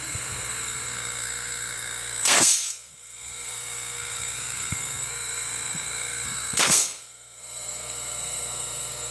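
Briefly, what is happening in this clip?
LG inverter air conditioner running on the bench with its compressor and outdoor fan going: a steady electrical hum and high whine.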